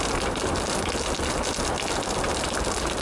Court-St.-Étienne, Belgique - Sad rain
A long and sad rain befall on the gloomy land.